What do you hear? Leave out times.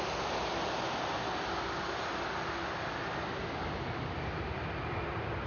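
Jet engines of large airliners taxiing.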